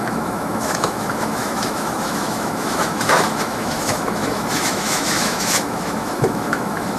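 A paintbrush working oil paint: short scratchy swishes of the bristles, the loudest about halfway through and a run of strokes about four and a half to five and a half seconds in, over a steady hiss.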